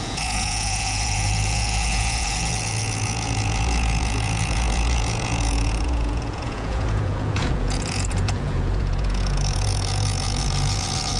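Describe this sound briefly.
Boat engine running steadily under way, with a low hum and water and wind hiss.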